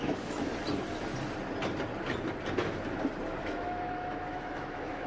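Interior of a moving city bus: steady rumbling ride noise with the body and fittings rattling and several sharp knocks. A thin whine comes in about three and a half seconds in and lasts a second or so.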